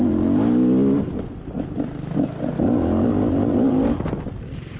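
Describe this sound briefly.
Rieju MR 300 Pro enduro motorcycle's 300 cc two-stroke engine revving up and down under throttle on a dirt trail.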